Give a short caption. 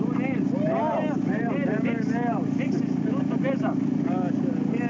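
A hammer tapping a nail through bottle-cap washers into a wooden board.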